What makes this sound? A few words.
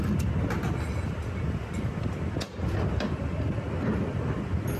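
water pump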